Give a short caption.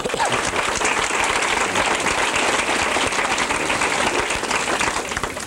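A large audience applauding.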